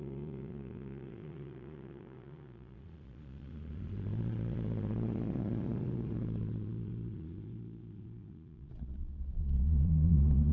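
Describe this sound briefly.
Dodge Ram Hemi V8 exhaust through a Dynomax Race Bullet muffler.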